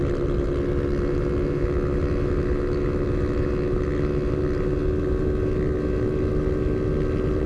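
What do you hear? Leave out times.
Honda CG 160 Fan's single-cylinder engine running hard at highway speed, with wind buffeting the microphone.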